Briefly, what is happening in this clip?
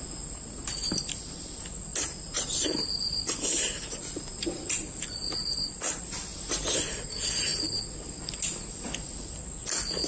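Small cooked snails being eaten by mouth: sharp sucking pops and clicks at irregular intervals.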